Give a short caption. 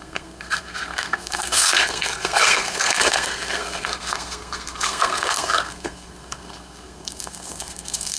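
A Furuta Choco Egg's cardboard box torn open in short bursts.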